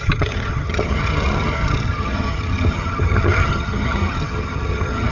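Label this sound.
dirt bike engine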